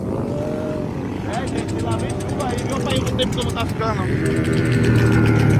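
Motorcycle engines revving up and down across the runway as riders pull wheelies. A nearer motorcycle engine runs steadily and grows louder over the last second or two.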